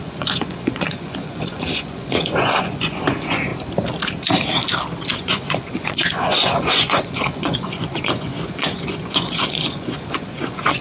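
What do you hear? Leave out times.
A person slurping cold noodles out of broth and chewing with crunchy, wet mouth sounds. Several loud slurps come a few times, with quieter chewing clicks between them.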